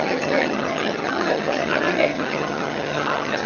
Edaga, مصوع، Eritrea - massawa market
massawa eritrea, it was early evening, hot and dark already and i stumbled upon this market full sellers customers and lights. The exact location i do not know
تولود, Eritrea, 26 June 1998, 19:16